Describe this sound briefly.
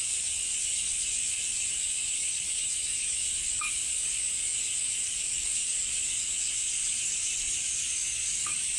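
Cicadas singing in a dense, steady, high-pitched summer chorus, its pitch shifting slightly now and then.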